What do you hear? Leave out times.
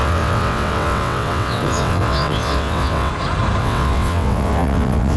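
Renault Scénic minivan rolling slowly up a dirt driveway with its engine running at low speed, the rumble easing as it comes to a stop.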